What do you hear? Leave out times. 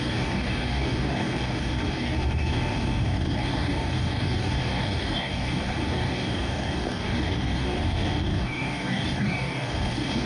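Creality Ender 3 Pro 3D printer running a print.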